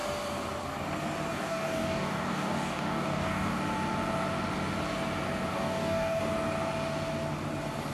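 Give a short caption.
Hitachi Zaxis 350 excavator's diesel engine and hydraulics working under load as it digs and swings, with a whine that rises and falls.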